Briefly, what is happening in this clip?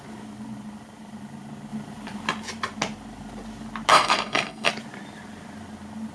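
Plastic DVD case being handled: faint taps and rubs as it is turned over.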